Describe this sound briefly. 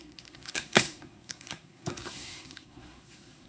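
Clear packing tape on a cardboard box being slit with a knife and torn away, amid taps and scrapes of the box being handled.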